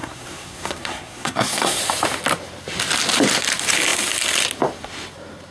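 Plastic wrapping on fireworks packs crinkling and crackling as it is handled, in two bouts of rustling and sharp crackles, the second bout the louder.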